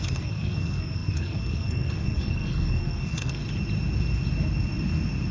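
Steady high-pitched insect chorus of several unbroken tones over a low rumble, with a couple of faint clicks about half a second and three seconds in.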